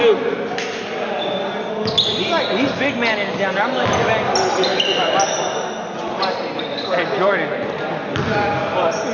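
Players' voices calling out and chattering, echoing in a large gym, with a basketball bouncing on the hardwood court now and then.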